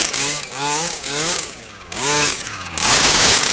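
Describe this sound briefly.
The 23cc two-stroke gas engine of an RC Bigfoot monster truck with a DDM tuned pipe, revving up and down over and over as the truck drives through snow.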